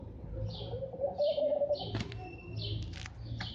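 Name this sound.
bird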